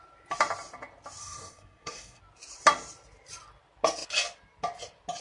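A wooden spatula scrapes fried thin vermicelli out of a metal karahi into a ceramic bowl. It makes a series of short scrapes and clatters, with a sharp knock about two and a half seconds in.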